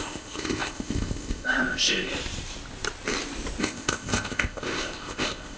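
Television soundtrack heard through the TV's speaker: a man biting and chewing food, with small crunching clicks, and a short spoken phrase about two seconds in.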